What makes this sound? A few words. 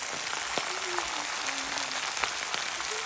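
frying food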